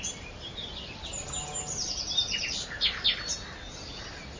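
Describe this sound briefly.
Morning birdsong.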